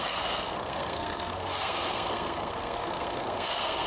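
A person breathing out softly close to the microphone, three faint breaths about two seconds apart.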